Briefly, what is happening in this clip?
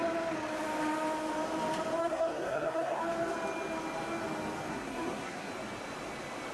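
Hong Kong double-decker tram running along its street track, a steady rumble and rattle of wheels on rails mixed with road traffic.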